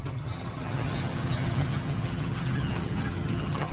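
Pickup truck's engine running as the truck pulls away: a steady low engine note that grows louder about a second in.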